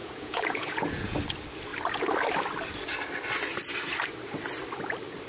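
Canoe being paddled through still swamp water: a few soft paddle splashes and light knocks against the hull, irregularly spaced, over a steady faint high-pitched hum.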